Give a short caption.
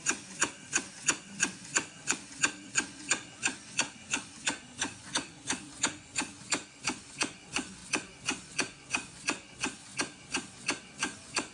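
Small side-crank model steam engine running.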